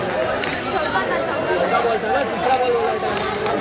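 Several people talking at once: overlapping chatter of voices with no one voice standing out.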